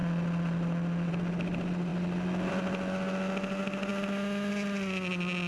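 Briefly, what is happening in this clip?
Formula Ford race car's 1600 cc Ford Kent four-cylinder engine, heard onboard, running hard at a high steady note that climbs slowly.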